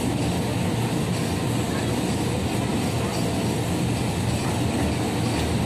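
Steady low rumble inside a KRL Commuterline electric commuter train car running on the line.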